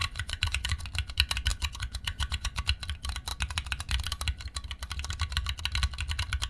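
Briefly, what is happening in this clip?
Fast touch-typing on a Planck 40% ortholinear mechanical keyboard: a rapid, steady stream of keystroke clacks at about 72 words a minute, with a couple of brief pauses.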